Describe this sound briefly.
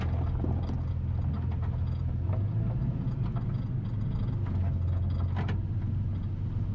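A few scattered knocks and clicks.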